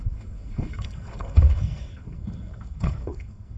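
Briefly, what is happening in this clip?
Water and wind rumbling around a small fishing boat, with irregular knocks and bumps against the hull.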